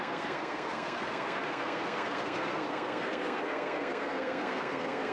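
NASCAR Cup stock cars' V8 engines running on the track, a steady, dense engine drone with a faint pitch that drifts as cars go by.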